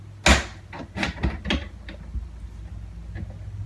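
Paper trimmer cutting cardstock: one loud, sharp snap about half a second in, then a few lighter clicks and scrapes over the next second as the blade is worked.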